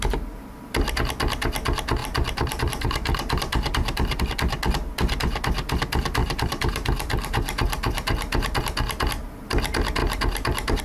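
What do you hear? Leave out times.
Typing on a Vortex Cypher US1 68-key mechanical keyboard with Cherry MX Silent Red switches and PBT keycaps: a dense, rapid run of key clicks with a few brief pauses.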